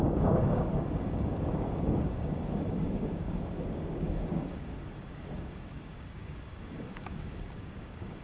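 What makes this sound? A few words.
thunderstorm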